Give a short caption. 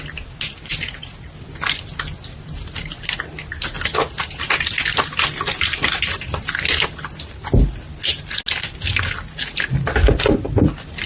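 Wet bars of soaked soap and soft soap mush squished and kneaded by hand in a basin of water: irregular wet squelching and crackling lather with scattered clicks. There are a few sharper knocks along the way.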